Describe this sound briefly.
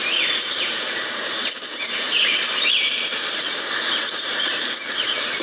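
Small songbirds chirping and singing in a busy chorus, with many short high calls and trills overlapping throughout.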